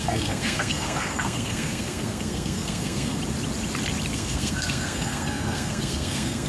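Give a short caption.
Outdoor ambience.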